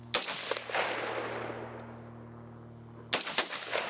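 Rifle shots from an AR-style semi-automatic rifle. One sharp shot comes about a third of a second in, followed by a long echo rolling off the hillside, then two quick shots close together near the end.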